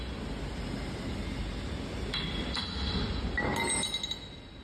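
Steel machine parts clinking against each other as a metal fitting is worked onto a flanged steel shaft: two sharp ringing clinks a little past two seconds in, then a louder cluster of ringing clinks near four seconds, and one more at the end.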